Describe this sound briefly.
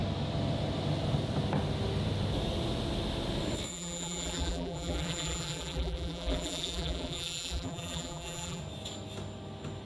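Table saw running.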